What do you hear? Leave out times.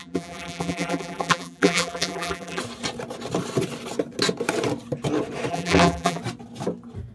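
A speaker's retail box and packaging being handled: irregular rustling, scraping and clicking.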